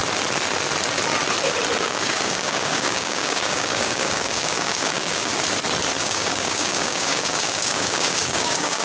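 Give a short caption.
Steady rain falling on a paved alley and roofs, an even hiss.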